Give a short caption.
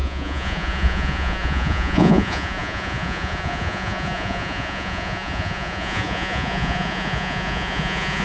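Mini excavator's four-cylinder Yanmar 4TNE98 diesel running steadily while the boom, arm and bucket are worked.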